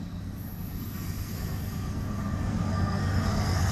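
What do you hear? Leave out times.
Norfolk Southern coal train running along curved track: a steady low rumble of locomotive and rolling wheels.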